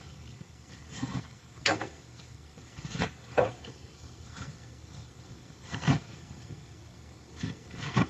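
Black plastic spoon stirring raw diced potatoes, kielbasa slices and butter chunks in a crock pot: irregular soft knocks and scrapes as the chunks tumble and the spoon hits the pot.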